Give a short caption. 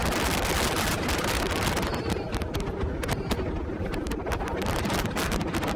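Heavy wind rushing over a phone microphone on a roller coaster in motion, with the low rumble and rapid clatter of the coaster train running on its track.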